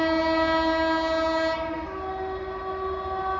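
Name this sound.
train horn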